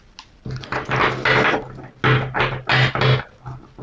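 A deck of oracle cards being handled and shuffled: a quick run of papery rustling and slapping strokes.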